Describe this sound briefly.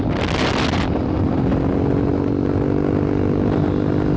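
Wind rushing over the microphone on a moving small motorcycle.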